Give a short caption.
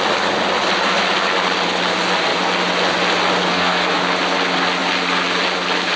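Westland Wessex helicopter lifting off and climbing away.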